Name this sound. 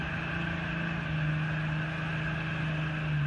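jeep engine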